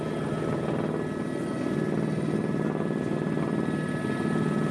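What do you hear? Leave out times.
Helicopter turbine whine and rotor noise, steady and loud, heard from inside the cabin as the helicopter descends to land.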